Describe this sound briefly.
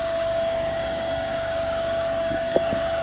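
Electric paddleboard pump, powered from a car's 12-volt outlet, running steadily with a constant hum as it inflates an inflatable stand-up paddleboard.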